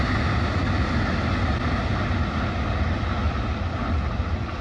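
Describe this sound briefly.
A steady low rumble from a vehicle that gradually fades as it moves away.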